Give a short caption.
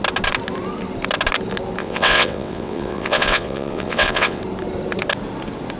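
A steel leather punch being hammered through leather into a wood block.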